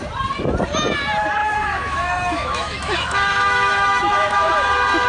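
Wordless voices and shouts, then a car horn held down continuously from a little under three and a half seconds in, with voices still going over it.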